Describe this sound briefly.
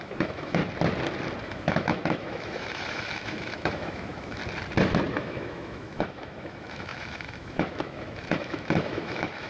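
Fireworks display going off: sharp bangs at irregular intervals, sometimes two or three in quick succession, over a steady hiss between them.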